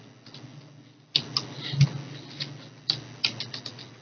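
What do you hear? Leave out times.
Computer keyboard keys clicking as code is typed, faint.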